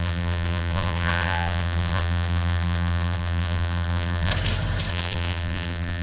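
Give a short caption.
Vehicle engine idling steadily, with a few light knocks and clinks.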